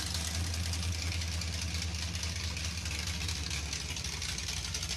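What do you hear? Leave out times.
Mopar 383 big-block V8 with a tunnel ram, running on an engine stand through open headers with no mufflers, held at a little throttle by hand.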